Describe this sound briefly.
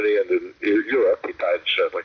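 Speech only: continuous conversational talking with brief pauses.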